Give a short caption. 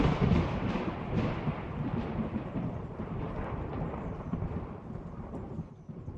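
Thunder rumbling over steady rain.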